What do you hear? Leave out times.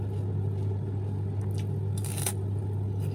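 A person biting into and chewing crisp Want Want crackers: soft crunching with a few sharper bites.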